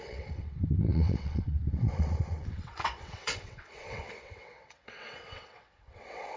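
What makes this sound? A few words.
breathing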